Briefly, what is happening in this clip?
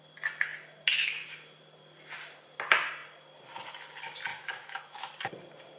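Food preparation in a glass mixing bowl.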